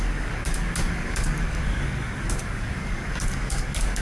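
Typing on a computer keyboard: a series of irregularly spaced keystrokes entering a short control name.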